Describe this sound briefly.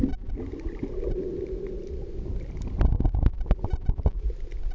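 Muffled underwater rumble and gurgling of water moving around a submerged camera, with a couple of brief dropouts.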